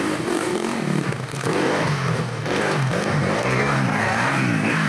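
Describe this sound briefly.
Enduro dirt bike engines revving, the pitch rising and falling over and over as the throttle is worked.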